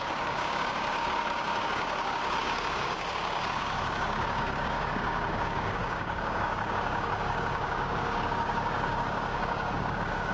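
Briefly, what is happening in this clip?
1991 Ford L9000 truck tractor's diesel engine idling steadily.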